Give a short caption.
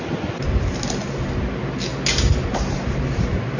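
Handling noise from a flexible rubber diamond-plate mat and a combination square on a cutting mat.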